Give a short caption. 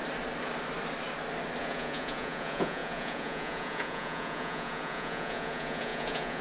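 Steady engine and road noise heard from inside a moving vehicle, with scattered light clicks.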